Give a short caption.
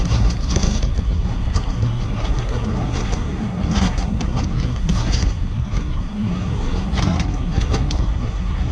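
Wind rushing over the camera microphone of a moving bicycle, with a steady low rumble of tyres rolling on a sandy dirt track and frequent small clicks and rattles from bumps.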